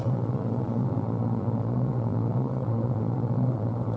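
Steady low hum of room tone with no distinct events.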